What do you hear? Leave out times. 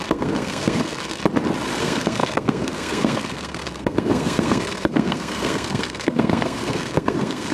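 Aerial fireworks going off in a rapid, irregular series.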